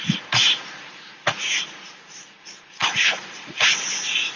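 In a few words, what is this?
clicks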